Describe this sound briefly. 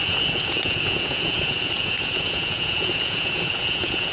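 Campfire crackling.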